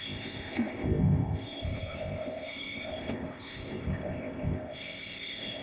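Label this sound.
train wheels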